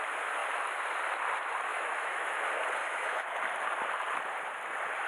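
Sea surf washing and breaking against a rocky shore, a steady rush of foaming water.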